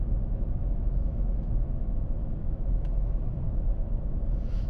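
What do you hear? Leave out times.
Car engine and road noise heard from inside the cabin while driving: a steady low rumble.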